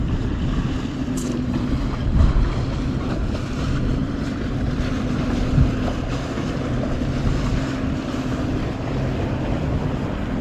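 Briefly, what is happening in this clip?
Wind rumbling on the microphone by open lake water, with a steady low hum underneath.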